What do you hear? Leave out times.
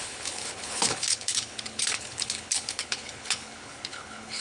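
A run of irregular sharp clicks and light clinks of small hard objects being handled.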